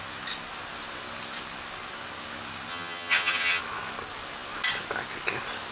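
A metal terminal rod and nut clinking against the metal plates of an HHO electrolysis cell as they are fitted by hand: scattered light metallic clicks, a short rattle about three and a half seconds in, and the loudest click a second or so later.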